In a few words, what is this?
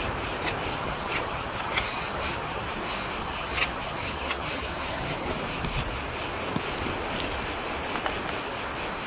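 hand saw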